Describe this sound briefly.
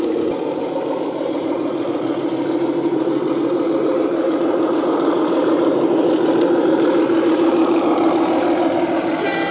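Model Class 31 diesel locomotive's ESU Hifi sound decoder playing the loco's diesel engine running steadily through its small onboard speaker.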